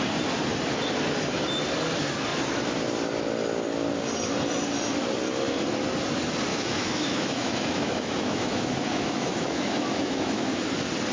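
Dense scooter and motorbike traffic: many small engines running together in a steady din. Around two to five seconds in, one engine passes close and its note slides in pitch.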